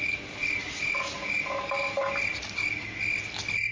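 A cricket chirping steadily, about two to three chirps a second at one pitch. Steel dog bowls clink lightly a couple of times about two seconds in.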